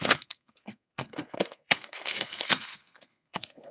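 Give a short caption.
Plastic wrapping on a sealed trading-card box and its packs being torn and crinkled by hand: irregular bursts of rustling and tearing with short pauses between them.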